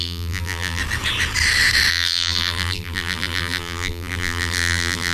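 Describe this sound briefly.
Lutino cockatiel calling.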